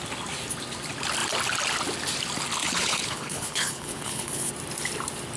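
Pool water lapping and splashing lightly as a child swims, with a few small splashes.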